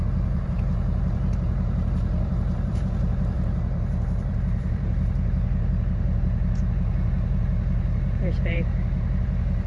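A vehicle engine idling steadily, with a short voice heard once just before the end.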